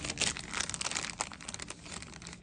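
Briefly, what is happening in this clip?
Crinkling and rustling of wrapping being handled, an irregular crackle of many small clicks with a few sharper ones.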